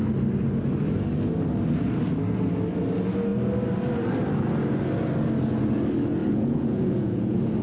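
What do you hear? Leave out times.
Several sprintcar V8 engines running on a dirt track, loud and continuous, their pitch rising and falling as the cars speed up and slow down.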